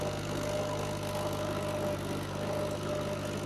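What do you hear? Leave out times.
Massey Ferguson tractor's diesel engine running steadily as the tractor drives across a ploughed field.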